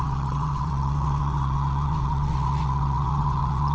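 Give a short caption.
Aerator air pump humming steadily while its air bubbles through water in a glass jar, with a constant bubbling fizz.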